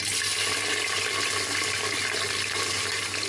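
Hot oil in a pressure cooker sizzling steadily, with whole spices (cumin, cloves, cardamom, peppercorns) crackling in it. Sliced onions are tipped into the oil near the end.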